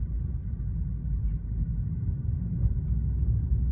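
Low, steady rumble of a 2012 Mitsubishi Lancer GT-A with its 2-litre four-cylinder engine and CVT, heard inside the cabin while the car drives at low speed, growing a little louder.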